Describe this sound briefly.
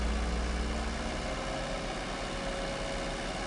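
Diesel engine of a light dump truck idling.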